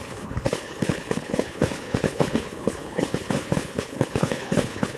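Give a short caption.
Fireworks display going off.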